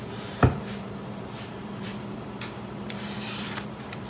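A single sharp knock about half a second in, over a steady low hum, with a faint rustle near the end.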